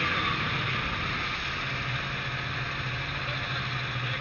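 Ski-Doo snowmobile engine running under way at a steady cruising speed, holding one even note over a constant rushing hiss.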